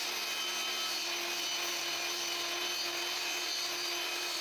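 Table saw running steadily at full speed, a constant machine whine with one held tone, as its spinning blade is raised slowly up through the sled's 2 cm MDF base, cutting its own slot.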